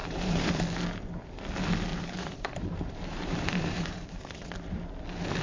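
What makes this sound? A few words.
gym chalk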